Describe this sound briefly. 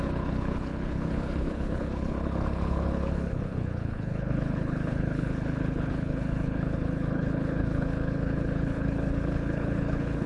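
Royal Enfield Classic 350's single-cylinder engine running under way, heard from on the bike.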